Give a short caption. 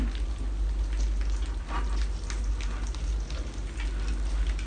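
Rats scurrying about on a tiled floor and over glass jars: scattered faint clicks and scratches of their claws, over a steady low hum.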